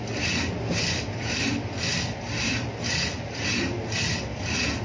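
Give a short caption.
Rope running back and forth through an overhead shoulder-pulley exerciser as the handles are pulled alternately.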